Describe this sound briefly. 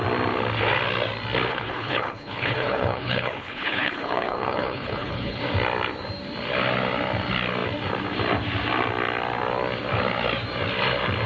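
Compass 7HV electric RC helicopter in flight with its rotor head at about 1900 rpm: rotor blades and motor running with a roar and whine whose pitch keeps rising and falling as the blades load and unload.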